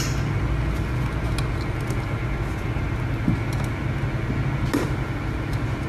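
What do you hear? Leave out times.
Scattered sharp clicks and taps of a metal pry tool and plastic parts as a cylindrical speaker's round top cover is pried at around its rim.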